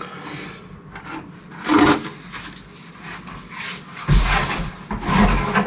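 Hands handling packaging and parts on a table: things rubbing and scraping, with one sharp knock about one and a half seconds in and a run of louder scrapes and bumps near the end.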